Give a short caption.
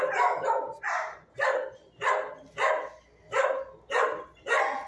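Shelter kennel dogs barking over and over in rapid runs of barks, with a couple of brief lulls.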